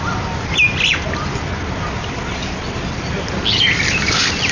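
A few short bird chirps, about half a second in and again near the end, over a steady low background rumble.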